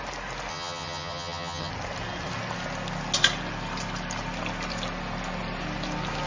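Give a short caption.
Creamy white sauce bubbling and simmering in a pan, a steady bubbling hiss.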